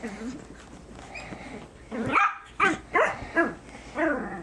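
Biewer terrier puppies at tug-of-war play: quiet at first, then about five sharp, high yapping barks in quick succession from about two seconds in.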